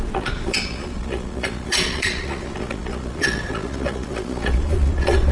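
A few separate sharp metal clicks and taps, the two loudest close together about one and a half seconds in, from hands working the fitting on top of a water welder's stainless booster tank, over a low steady hum.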